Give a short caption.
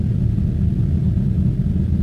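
Steady low background rumble with a few faint clicks scattered through it.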